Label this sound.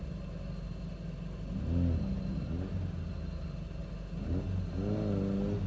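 car engine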